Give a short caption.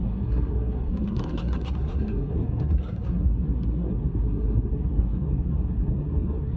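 Steady low road and engine rumble heard from inside the cabin of a moving Mercedes-Benz car.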